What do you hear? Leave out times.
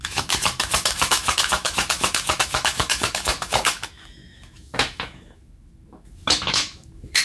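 A tarot deck being shuffled by hand.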